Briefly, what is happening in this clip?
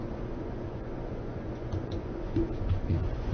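Computer mouse clicking: scattered sharp clicks, several in quick pairs.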